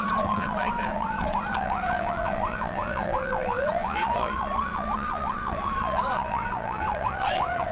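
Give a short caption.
Fire truck sirens heard from inside the cab while responding.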